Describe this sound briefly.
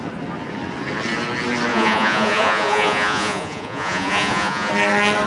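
Gasoline engine of a large RC Extra aerobatic model plane (GP 123) running hard through aerobatic manoeuvres, its pitch sweeping up and down with throttle and passes.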